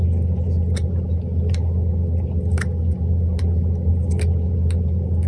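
Small paper photo cards being handled by hand, making a scatter of light, sharp clicks and ticks as they are fingered and shuffled. A steady low hum lies under them.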